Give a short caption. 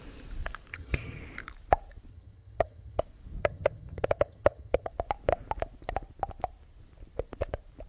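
Close-miked ASMR mouth sounds: runs of quick wet tongue clicks and small pops, made with the hands cupped over the mouth.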